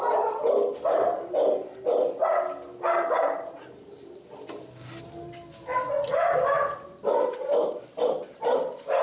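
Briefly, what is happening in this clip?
Dogs barking over and over in quick volleys, with a few short lulls.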